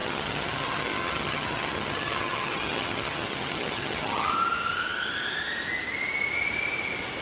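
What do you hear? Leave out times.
Water rushing steadily around the bowl of a water slide and down its central funnel.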